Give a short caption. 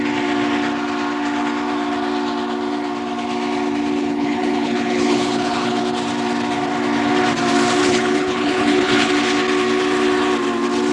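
Steam locomotive's chime whistle sounding one long, steady multi-note chord as the engine approaches under steam, with steam hiss beneath it.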